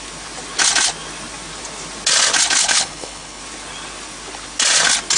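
Camera shutters firing in rapid bursts: three runs of quick clicks, about half a second in, around the middle and near the end.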